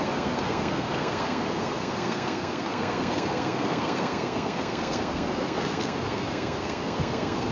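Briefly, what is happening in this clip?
Sea surf breaking and washing over a shallow sandy beach: a steady rush of water.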